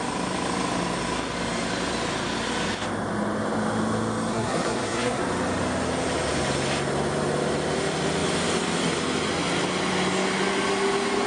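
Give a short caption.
Diesel engines of old round-nosed Mercedes-Benz trucks labouring up a steep climb under load, a loud steady engine drone whose pitch drifts slowly up and down. The sound changes abruptly a few times as one truck gives way to the next.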